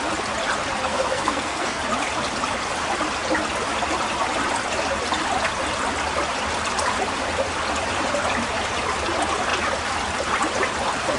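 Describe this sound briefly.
River water flowing over a stony bed, a steady babbling rush.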